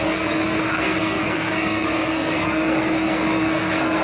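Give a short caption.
A fire engine's engine running steadily, a constant droning hum with no change in pitch.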